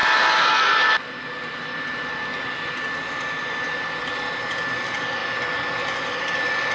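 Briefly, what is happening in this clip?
Model diesel locomotive running on a layout, a steady whine over a noisy hum.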